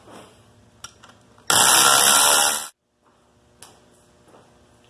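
A power tool runs in one burst of about a second, with a few faint clicks before and after.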